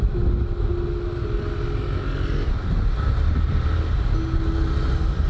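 Motorcycle riding through traffic: the engine running at a steady cruise under a heavy low rumble of wind and road noise on the camera's microphone.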